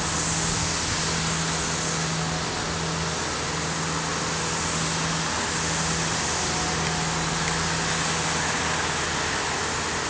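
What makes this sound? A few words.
street sweeper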